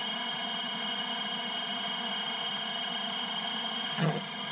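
A baseball bat strikes a ball once, a single sharp crack about four seconds in. Under it runs a steady electrical hum with a high whine.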